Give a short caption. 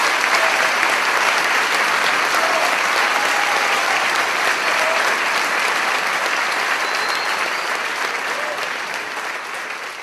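Theatre audience applauding steadily, with a few voices calling out over the clapping.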